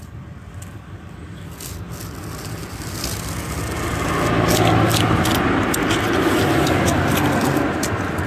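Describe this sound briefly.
Masking tape being peeled off a freshly spray-painted car body panel, in a run of short crackling rips.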